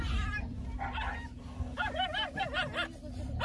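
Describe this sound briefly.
Dogs yelping in quick runs of short, high cries.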